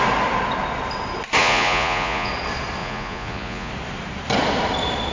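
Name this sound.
badminton racket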